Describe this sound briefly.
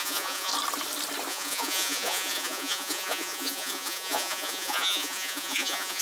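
Running, splashing water with scattered small clicks and knocks, over a faint steady low hum.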